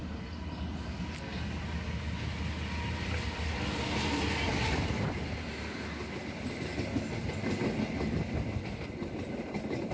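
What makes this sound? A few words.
passenger train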